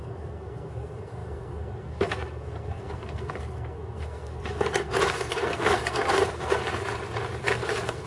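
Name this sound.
straw rustling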